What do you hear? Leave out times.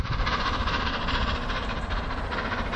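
LNER K4 three-cylinder steam locomotive working hard as it approaches, its exhaust beats coming fast and close together over a steady low rumble.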